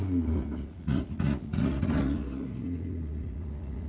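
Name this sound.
car engine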